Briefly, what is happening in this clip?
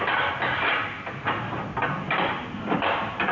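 Steel restraining bar being fitted into a hot press frame: about ten sharp metal knocks and clanks as it is set in place.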